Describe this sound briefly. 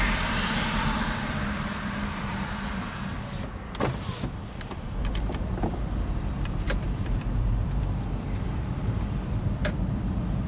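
Steady low engine rumble and road noise in slow motorway traffic.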